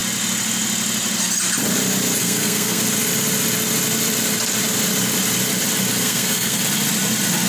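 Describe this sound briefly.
Adventure motorcycle engines idling.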